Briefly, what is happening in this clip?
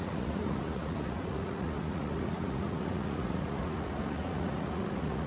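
Steady low hum and rumble of an underground railway station.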